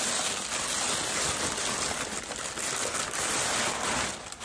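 Packaging crinkling and rustling as a bottle is unwrapped from it, with a louder burst of crinkling near the end.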